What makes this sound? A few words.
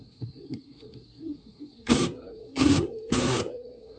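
impact wrench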